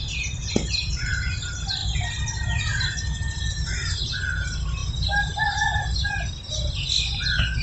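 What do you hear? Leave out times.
Many birds chirping and calling in short, scattered notes over a faint low rumble.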